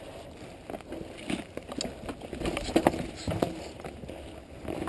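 Mountain bike riding down a dirt trail: tyres rolling over dirt and roots while the bike clatters in an uneven run of short knocks, the loudest about three seconds in.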